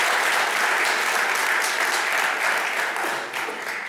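Audience applauding, many hands clapping together, the sound fading away over the last couple of seconds.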